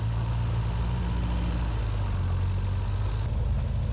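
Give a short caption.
Off-road vehicle engine running loud at crawling speed, its pitch rising and falling with the throttle.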